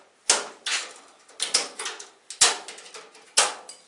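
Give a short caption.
Hammer blows on galvanized sheet-metal ductwork, driving the cleats home along the duct seams, sped up in fast-forward so the strikes run together into a rapid rattling stream. Long loud runs are broken by a few short pauses.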